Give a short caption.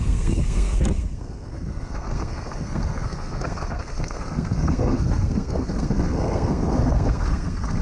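Mountain bike descending a dirt singletrack at speed.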